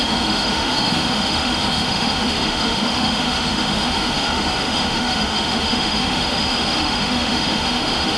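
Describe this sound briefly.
Smithy Granite metal lathe running steadily with a constant high whine over a low hum, a boring bar cutting inside the bore of the spinning muzzle-brake workpiece.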